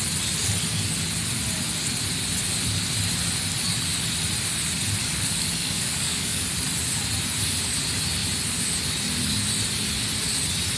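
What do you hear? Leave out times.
Steady outdoor background noise: a high hiss and a low rumble.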